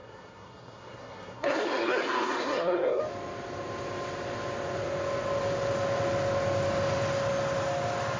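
Aurizon GE C44ACi diesel-electric locomotives with GE 7FDL-16 engines passing close by, with one sudden multi-note horn blast of about a second and a half about one and a half seconds in. The locomotives' engine drone with a steady tone then swells and fades as they go by.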